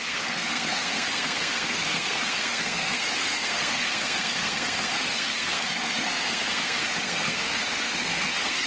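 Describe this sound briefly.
Water splashing and running steadily, an even hiss with no breaks.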